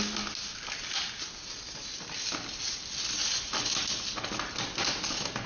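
Dry seasoning shaken out of a sachet onto raw fish pieces in a plastic bowl: a light, uneven hiss of pattering granules with many small ticks.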